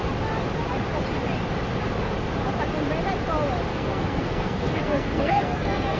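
Niagara's Horseshoe Falls pouring steadily, a dense, even rush of falling water, with faint voices of people talking underneath.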